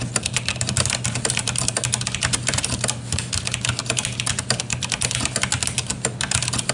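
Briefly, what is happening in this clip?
Typing on a CannonKeys Practice75 mechanical keyboard fitted with unlubed Gateron Brown tactile switches and PBT keycaps: a fast, steady run of keystrokes with a few short pauses. The switches sound scratchy because they are not lubed.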